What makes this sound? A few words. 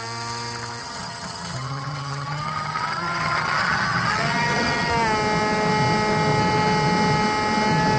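RC plane motor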